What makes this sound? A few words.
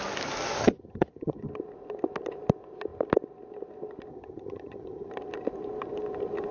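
rain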